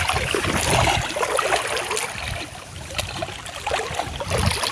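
Water sloshing and splashing irregularly as people wade through a shallow river.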